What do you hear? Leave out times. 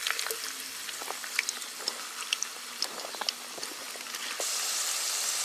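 Steady high insect chirring under a run of sharp clicks and knocks.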